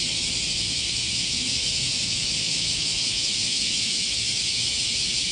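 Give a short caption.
Steady, high-pitched insect chorus, even and unbroken.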